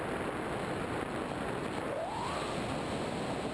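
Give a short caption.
Airflow rushing over the onboard camera of an EasyStar II RC foam plane in flight, mixed with the whine of its electric pusher motor.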